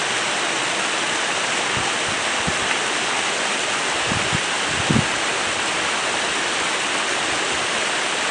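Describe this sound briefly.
Steady rush of running water.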